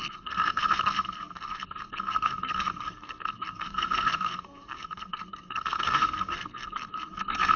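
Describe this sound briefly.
Underwater sound from a Waterwolf fishing camera being pulled through the water ahead of a spoon lure: uneven water rush and rattling against the housing, over a steady, slightly wavering hum.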